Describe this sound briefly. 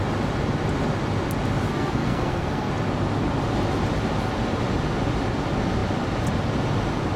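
Steady road noise inside the cabin of a 2003 Acura MDX cruising at highway speed, with a few faint ticks.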